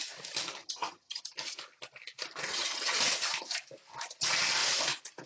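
Gold metallic foil wrapping being torn and crumpled off a box, in irregular crinkly bursts, with one longer, louder tear about four seconds in.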